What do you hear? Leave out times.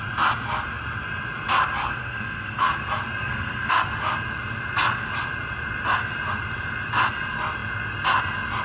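A Roco model of the BR 10 002 steam locomotive, its sound decoder playing slow steam chuffs as the model runs slowly.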